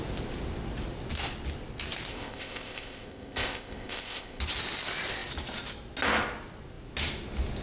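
Handling noise as a raw whole fish is moved and laid out on a plastic cutting board: a handful of short, irregular knocks and brief rustles.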